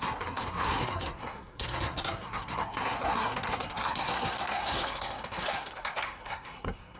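Chain-link fence gate rattling and clinking as it is handled, a dense irregular run of metallic clicks and scrapes.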